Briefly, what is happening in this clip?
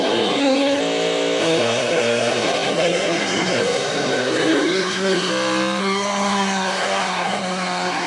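Modified small-block V8 of a Chevy 4x4 pulling truck at full throttle, dragging the weight-transfer sled.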